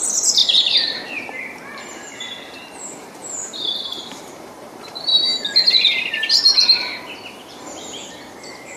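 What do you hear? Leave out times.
Rose-ringed parakeets calling.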